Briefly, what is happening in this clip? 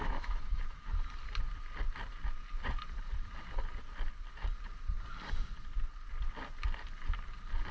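Wind buffeting the microphone of a camera on a moving bicycle, with frequent small knocks and rattles from the bike over the path and a steady thin whine.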